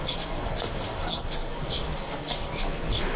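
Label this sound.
bird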